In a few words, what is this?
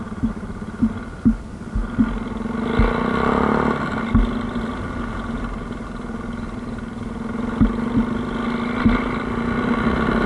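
motorcycle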